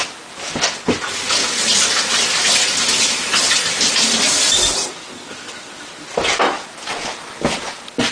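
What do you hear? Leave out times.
Clanks and knocks of a stainless steel bowl and beater being fitted onto a stand mixer.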